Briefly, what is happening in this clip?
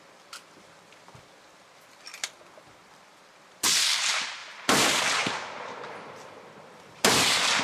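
Centrefire hunting rifles firing on a covered shooting range: about seven loud shots at uneven intervals from several shooters, each with a ringing echo under the roof, and small clicks between the shots.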